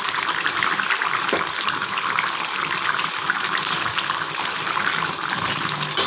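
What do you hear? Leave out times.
Thick chicken gravy simmering and sizzling in a steel pot while a metal spoon stirs it.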